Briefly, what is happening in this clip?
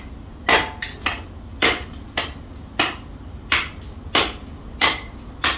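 A hand tool chipping at packed ice on a paved driveway.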